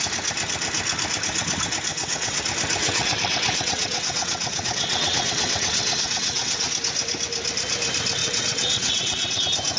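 Small engine of a three-wheeled cargo vehicle running at idle with a rapid, even beat.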